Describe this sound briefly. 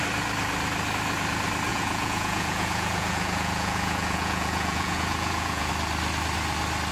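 T480B tractor's diesel engine running steadily at low revs while the tractor is driven slowly into place.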